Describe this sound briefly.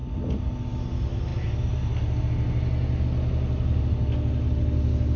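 KAMAZ 65117 truck's diesel engine running steadily, powering the crane-manipulator's hydraulics.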